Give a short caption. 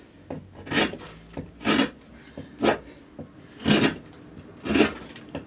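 Hand gouge cutting into a spruce cello top while roughing out the arching.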